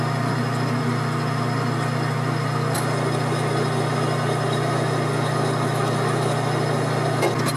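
Benchtop metal lathe running with a steady hum while a twist drill in the tailstock chuck bores into spinning 304 stainless steel stock.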